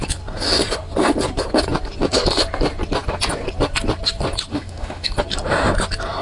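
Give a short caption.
Close-miked eating sounds: chewing and crunching of spicy hot-pot food, with chopsticks scraping and clicking in the metal bowl, as a run of short clicks.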